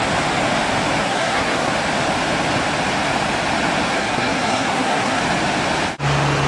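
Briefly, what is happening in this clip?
Fast-flowing whitewater river rushing over rocks: a steady, even rush of water.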